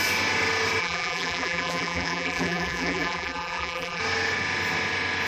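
Cable tray roll forming machine running: a steady mechanical whirr of motor, gears and forming rollers with a low hum and several steady whining tones.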